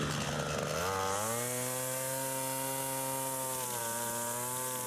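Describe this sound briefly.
Gas-powered string trimmer running.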